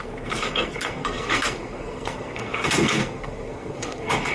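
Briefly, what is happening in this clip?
Metal frame and plastic parts of a Honda Civic Hybrid battery pack clicking and clattering as they are fitted together by hand: a string of sharp knocks.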